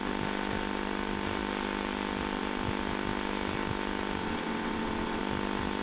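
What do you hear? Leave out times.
Steady electrical mains hum and buzz, a set of fixed unchanging tones over a constant hiss.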